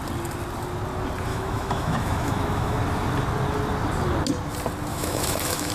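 A single sharp click about four seconds in as a hand works the homemade RTC ghost box, over faint steady hiss and a low steady hum.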